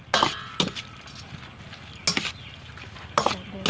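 Metal spoon clinking against a metal mixing bowl while tossing sliced beef salad: about five sharp clinks at uneven intervals, the first with a short ring.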